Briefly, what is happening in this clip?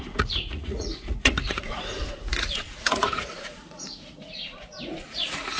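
A socket ratchet clicking and metal tools knocking against steel while bolts are worked on a rear drum-brake backing plate.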